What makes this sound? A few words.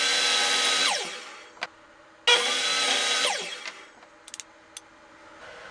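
miter saw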